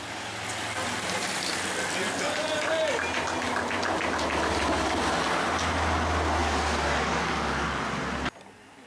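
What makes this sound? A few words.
car engine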